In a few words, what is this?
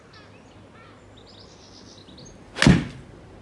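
golf club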